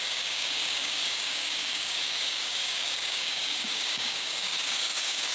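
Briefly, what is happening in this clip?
Beef slices and julienned ginger sizzling as they stir-fry in oil in a wok.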